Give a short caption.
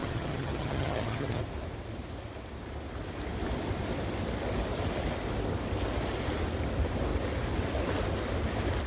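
Swift, rain-fed stream rushing around rocks while someone wades through it, with wind rumbling on the microphone.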